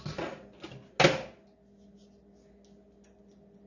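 The small wire frying basket of a Farberware deep fryer is handled with a brief rattle, then clanks once, sharply, against the fryer's stainless steel housing as it is hooked on, about half a second in. A faint steady hum runs underneath.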